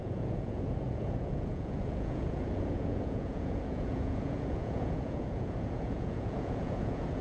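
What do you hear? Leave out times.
Royal Enfield Continental GT 535 motorcycle riding at speed: a steady rush of wind over the camera microphone, with the bike's single-cylinder engine running underneath.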